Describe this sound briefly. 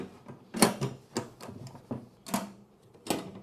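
Metal military ammo can being wiped out with a cloth and handled: rubbing with knocks and clunks from the metal box and its lid, in four bouts with short quiet gaps between.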